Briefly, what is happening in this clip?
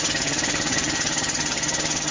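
Small carbureted generator engine, fitted with a Thunderstorm tube, running steadily.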